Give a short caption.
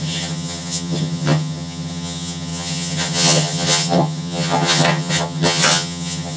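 Paper and stiff card being handled: a large cardboard portfolio opened and its sheets shuffled, in scattered rustles and soft knocks.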